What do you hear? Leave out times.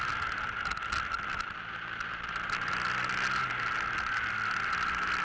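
Swissauto 250 cc four-stroke kart engine at racing revs, heard onboard. Its pitch climbs on the straights and drops under braking for corners several times.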